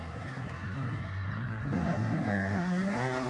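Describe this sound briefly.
Motocross dirt bike engines revving hard, the pitch climbing and dropping again and again as the bikes accelerate, shift and back off.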